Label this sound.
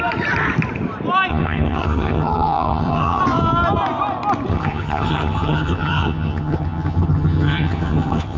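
football players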